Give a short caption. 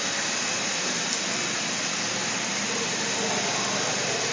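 Centrifugal pump and its electric motor running steadily, with water discharging into the measuring tank of the test rig as the level in it rises.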